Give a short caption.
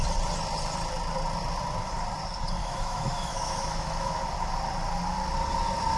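Go-kart motor running at speed.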